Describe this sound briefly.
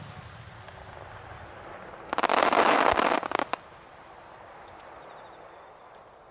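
Large No. 10 (about 30 cm) aerial firework shells going off: a quick cluster of sharp bangs.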